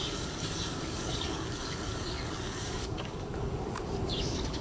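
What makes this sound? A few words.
cat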